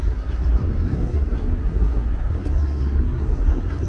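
Outdoor city ambience: a steady low rumble of distant traffic, with faint high bird chirps now and then.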